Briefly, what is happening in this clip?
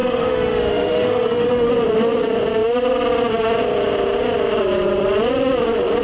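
FPV racing drone's electric motors and propellers whining, the pitch rising and falling again and again as the throttle changes through turns, heard from the drone's onboard camera.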